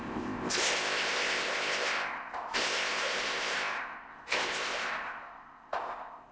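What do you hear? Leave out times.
Port Said 9x19mm submachine gun.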